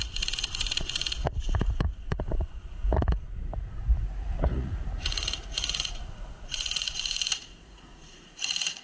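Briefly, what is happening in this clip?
Airsoft electric rifles firing several short full-auto bursts of rapid clicking, with scattered low thuds in between.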